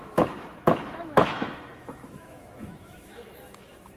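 Four sharp bangs about half a second apart, each trailing off in a short echo, followed by faint voices.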